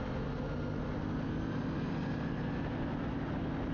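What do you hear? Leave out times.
ATV (quad bike) engine running while riding, its pitch rising and falling with the throttle over a steady rush of noise.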